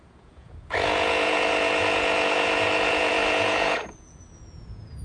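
Portable electric air compressor pumping air into a PVC pressure tank through a tire valve: it runs steadily for about three seconds, then cuts off suddenly.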